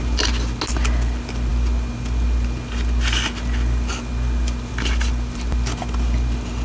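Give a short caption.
Hands handling cardstock box pieces and pressing a freshly glued flap down, with faint scattered rustles and rubs of paper over a steady low hum.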